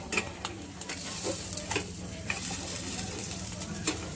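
Small turmeric-coated fish sizzling in a dry non-stick frying pan, cooked without oil, with a metal spatula scraping and tapping the pan several times as the fish are turned.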